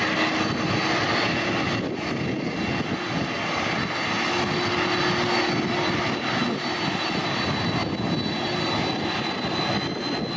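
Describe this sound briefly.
Boeing 747-400's four General Electric CF6 turbofan engines running at low thrust as the jumbo jet taxis and turns on the runway. They make a steady jet whine over a broad engine rumble.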